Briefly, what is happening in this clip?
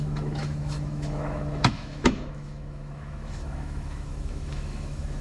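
Ford 6.7-litre Power Stroke V8 turbodiesel running at a steady idle.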